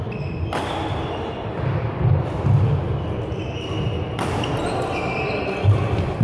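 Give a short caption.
Badminton doubles rally: sharp racket hits on the shuttlecock and heavy footfalls thudding on the court floor, with short shoe squeaks, echoing in a large sports hall.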